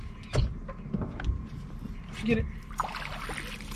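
A hooked bass splashing at the surface beside an aluminium jon boat as it is played and landed, with several sharp knocks.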